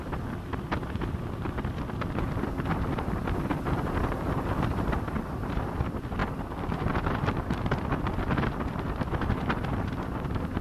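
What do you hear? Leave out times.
Wind buffeting the microphone aboard a speedboat under way, over the steady drone of its engine and water rushing and slapping against the hull.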